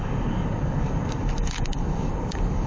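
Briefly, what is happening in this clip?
Steady engine and tyre noise heard inside a moving car's cabin, with a few scattered sharp clicks.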